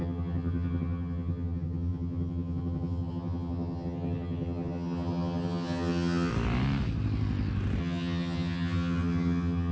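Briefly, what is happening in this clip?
Honda CRF250F dirt bike's single-cylinder four-stroke engine being ridden around a motocross track, revving up and falling back repeatedly through throttle and gear changes.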